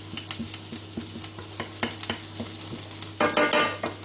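Wooden spatula stirring chopped garlic in olive oil in a non-stick frying pan, with light taps and scrapes against the pan over a soft sizzle. A brief, louder pitched sound comes about three and a half seconds in.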